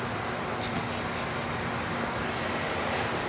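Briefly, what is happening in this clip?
Steady workshop background hum with a constant low drone.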